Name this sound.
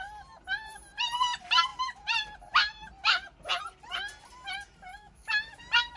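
puppy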